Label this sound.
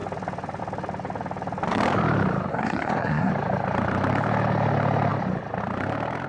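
engine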